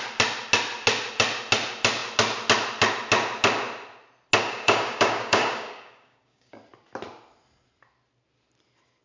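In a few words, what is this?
hammer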